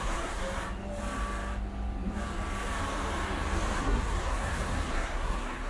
refrath, siebenmorgen, schuhgeschäft, schuhputzmaschine
nachmittags in schuhgeschäft - kind an schuhputzmaschine
soundmap nrw - social ambiences - sound in public spaces - in & outdoor nearfield recordings